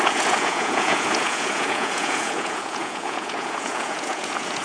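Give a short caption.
Spasmodic Geyser erupting: hot water splashing and churning steadily out of its vents.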